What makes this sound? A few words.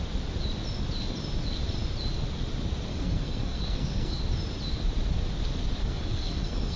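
songbird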